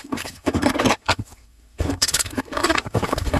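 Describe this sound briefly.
MIG welder crackling on thin car-body sheet steel, laid down in short tacks and bursts.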